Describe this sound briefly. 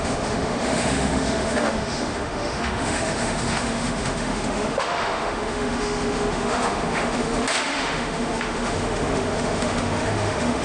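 Chevrolet Camaro 1LE's engine idling and creeping along at low speed through long-tube headers that have an exhaust leak at the header joint, a steady exhaust drone.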